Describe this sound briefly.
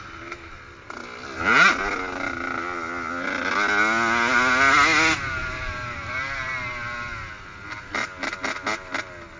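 Yamaha YZ85 two-stroke motocross bike engine, revved hard and shifted through the gears over and over: the pitch climbs, drops at each shift or throttle-off, and climbs again.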